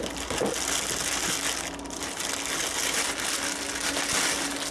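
Clear plastic bag crinkling and rustling as an orbital polisher is pulled out of it, with a couple of brief knocks.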